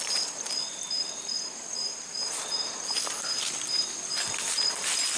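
Night insects chirring in a high, evenly pulsing trill. Brush rustles and footsteps crunch through undergrowth about two and a half seconds in and again over the last second or so.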